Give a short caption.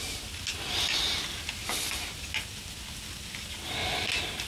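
A 5 mm hex driver unscrewing the factory regulator from an FX Impact M3 air rifle, with irregular metallic clicks and scrapes from the tool and the threaded parts, and hands handling the rifle and regulator.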